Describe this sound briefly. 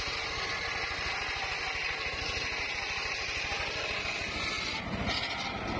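Homemade engine-driven circular saw bench running steadily and ripping logs into timber, the engine and blade noise shifting in pitch abruptly a few times.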